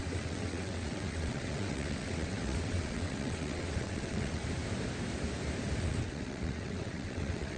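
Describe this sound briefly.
Steady rushing of river water flowing over rocks at a waterfall, a constant full hiss with a low rumble.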